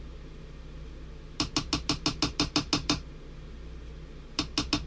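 A quick run of about ten sharp knocks, then three more near the end: a spatula and mixing bowl rapped together to knock the last of the cornbread batter out into a cast iron skillet. A steady low hum runs underneath.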